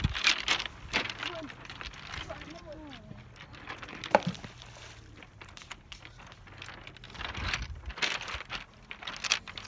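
Pebbles and shingle crunching and clattering, with one sharp stone-on-stone knock a little over four seconds in.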